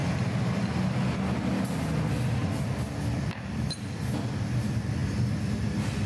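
A motor running steadily: an unchanging low hum that fills the whole stretch.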